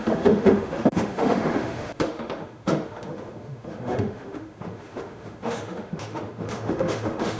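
Irregular clicks, scrapes and knocks of hand work on a car's plastic bumper cover and fender: a bolt and a small hand tool being worked into the fender at the wheel well.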